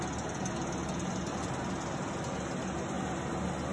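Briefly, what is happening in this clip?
Machinery of an ozone water treatment system running: a steady low hum with an even rushing noise over it, unchanging in level.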